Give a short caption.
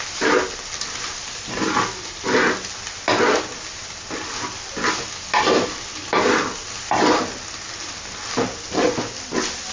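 Spatula scraping and tossing shredded chicken and grated coconut around a large metal pot.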